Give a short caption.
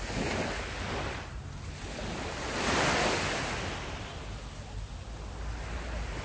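Sea surf washing onto a sandy beach.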